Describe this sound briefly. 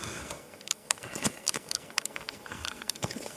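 Vapinaze AC9 Genesis-style rebuildable atomizer being drawn on while it fires.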